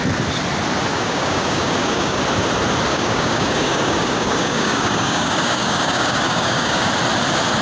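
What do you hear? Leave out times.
Waterfall swollen by heavy rain: a steady rush of fast, strong floodwater, slowly growing a little louder.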